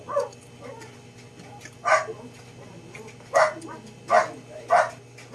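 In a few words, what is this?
animal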